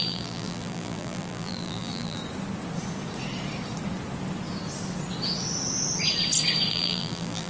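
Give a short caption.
Bird chirping.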